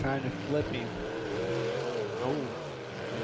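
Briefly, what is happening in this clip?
Demolition derby car engines revving up and down hard, the pitch rising and falling again and again as the cars accelerate and back off.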